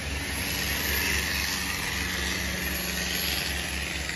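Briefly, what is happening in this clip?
Boat engine running steadily with a fast low throb, over the rushing hiss of river water.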